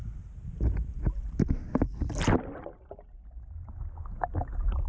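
Lake water knocking and splashing against an action camera held at the surface, then a loud splash about two and a half seconds in as it goes under. After that the sound is muffled underwater rumble with dull knocks.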